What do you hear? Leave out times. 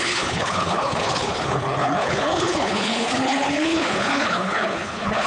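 BMW E46 drift cars at full throttle in a slide, engines revving up and down over and over as the drivers work the throttle, with tyres screeching and skidding throughout.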